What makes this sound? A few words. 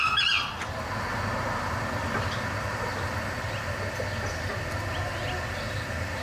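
rooster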